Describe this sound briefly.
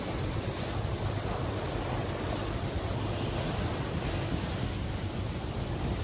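Wind buffeting the microphone and water rushing past a moving boat, over a low steady hum.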